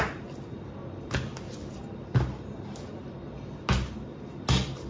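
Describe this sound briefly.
Whole fish being filleted with a knife on a plastic cutting board.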